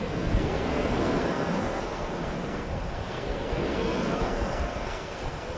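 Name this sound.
waves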